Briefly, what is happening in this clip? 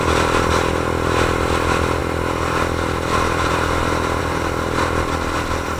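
Motorcycle engine running steadily while riding, heard from on board the bike.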